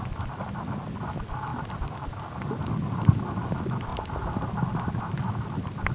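Underwater ambience recorded by a compact camera sealed in a soft waterproof pouch: a steady muffled rush with scattered small clicks and crackles, and two louder low knocks, about three seconds in and just before the end.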